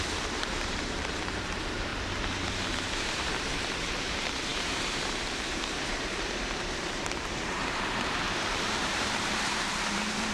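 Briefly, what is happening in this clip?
Boeing 747 freighter's four jet engines running at low taxi thrust with a thin high whine, under the steady hiss of rain.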